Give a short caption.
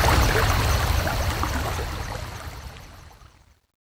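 Steady rush and gurgle of water with a low hum, typical of a large aquarium tank's water circulation.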